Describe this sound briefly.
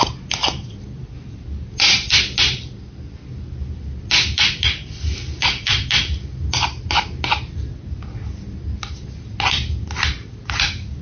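Knife cutting through fresh fruit and vegetables on a cutting board.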